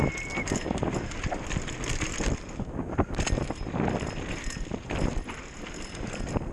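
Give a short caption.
Hardtail mountain bike rattling and knocking fast over a rough, bumpy dirt trail, with tyre noise on the dirt.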